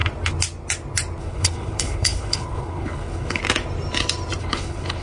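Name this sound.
skewer and glass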